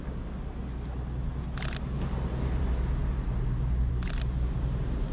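Sony a7 IV camera shutter firing twice, about two and a half seconds apart, over a low rumble that grows louder partway through.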